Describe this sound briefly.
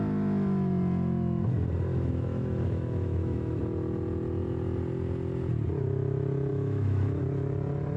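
Yamaha MT-03's 321cc parallel-twin engine through an SC-Project full exhaust, heard while riding. The engine pitch climbs and drops again and again as the bike accelerates, shifts and backs off.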